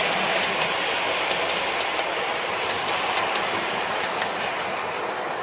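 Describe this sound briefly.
OO gauge model trains running on the layout's track.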